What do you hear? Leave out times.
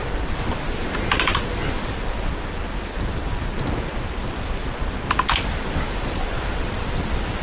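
Scattered computer keyboard and mouse clicks: a few single clicks, and two quick runs of three or four, over a steady low hum.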